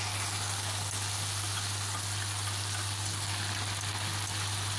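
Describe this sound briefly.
Fried tofu skin sizzling in a soy sauce and sugar glaze in a nonstick pan while it is stirred.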